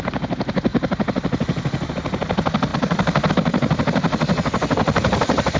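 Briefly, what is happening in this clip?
Two Boeing CH-47 Chinook tandem-rotor helicopters flying low past, their rotor blades giving a rapid, continuous chop.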